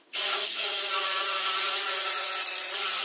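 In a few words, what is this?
reciprocating saw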